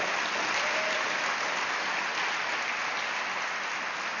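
Congregation applauding, steady and easing off slightly toward the end.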